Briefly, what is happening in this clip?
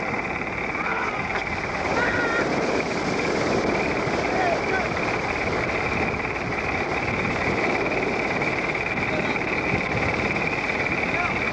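Steady rush of breaking surf and wind on a home-movie camera microphone, with faint distant voices.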